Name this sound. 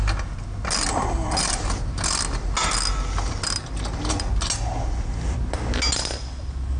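ratchet wrench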